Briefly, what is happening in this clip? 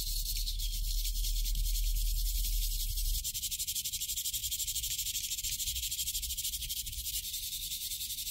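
Sanding stick and sanding sponge rubbing over dried filler putty on the seams of a plastic model kit fuselage, a continuous scratchy hiss of hand sanding that smooths the filled seams flush.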